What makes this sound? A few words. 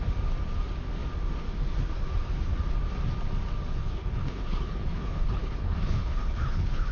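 crow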